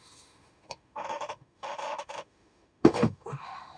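Shrink-wrapped cardboard hobby boxes being slid and stacked on a table: a few short scraping rubs of wrapped box against box, then a sharp knock as a box is set down about three seconds in, followed by another brief scrape.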